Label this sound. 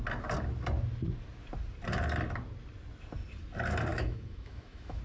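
hand tools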